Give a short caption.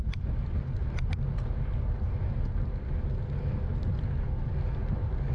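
Wind buffeting a GoPro's microphone while riding a bicycle, a steady low rumble, with a few brief clicks from the bike.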